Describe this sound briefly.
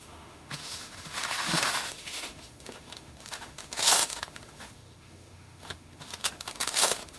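A foil trading-card booster pack crinkling as it is handled and torn open. It comes in several noisy bursts.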